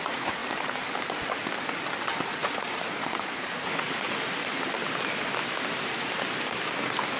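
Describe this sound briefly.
Steady rain pattering, with many small drop ticks.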